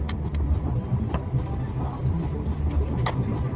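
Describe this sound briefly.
Steady low rumble of background room noise, with a few faint clicks.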